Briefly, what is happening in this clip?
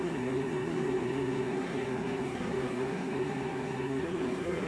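Mazak Quick Turn Nexus 200-II CNC lathe running with its spindle turning at 1470 RPM: a steady mechanical hum holding several steady tones.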